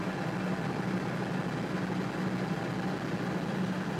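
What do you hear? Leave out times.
Helicopter in flight heard from inside the cockpit: a steady, loud drone of engine and rotors, with a few constant whining tones above it.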